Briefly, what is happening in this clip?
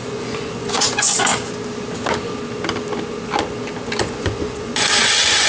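Hands handling the plastic case of an under-cabinet CD player radio and small parts: scattered clicks and light taps, with a few short scraping rustles.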